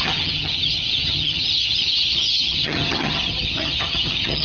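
A dense, unbroken chorus of high-pitched peeping from thousands of newly placed broiler chicks. A knock sounds about three seconds in.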